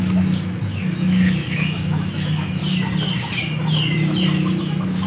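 Chickens calling in a run of short, falling calls, over a low steady hum.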